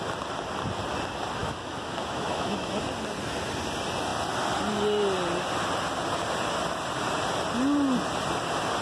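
Steady rush of a large waterfall in full monsoon flow, mixed with heavy rain falling on umbrellas.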